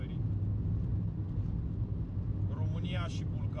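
Steady low rumble of a car's engine and tyres, heard from inside the cabin while driving along a road.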